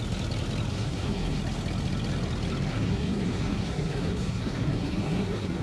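Engine of a classic car running at low speed as it rolls by, a steady low note that rises and falls slightly.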